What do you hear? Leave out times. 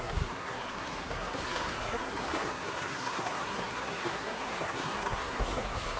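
Shallow mountain river running steadily over rocks.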